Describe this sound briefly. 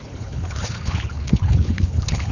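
Wind buffeting the microphone and sea water sloshing against a small outrigger boat's hull, a low uneven rumble, with a few scattered sharp knocks and clicks from handling on deck.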